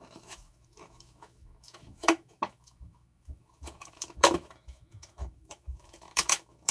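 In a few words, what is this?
plastic container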